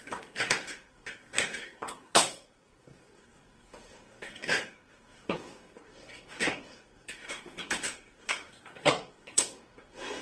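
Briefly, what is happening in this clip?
Small mosaic floor tiles clicking and knocking against one another and the floor as they are fitted and pressed into place by hand: irregular sharp taps.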